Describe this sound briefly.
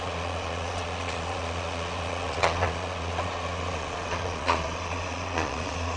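Caterpillar 320C L hydraulic excavator's diesel engine running steadily under working load.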